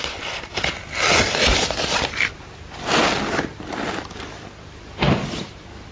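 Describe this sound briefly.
Clothes and a fabric suitcase being handled while packing: irregular rustling of folded shirts.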